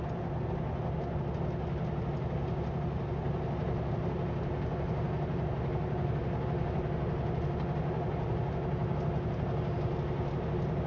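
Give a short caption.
Kenworth W900L semi truck driving at a steady cruise: a steady engine drone with road and tyre noise, unchanging throughout.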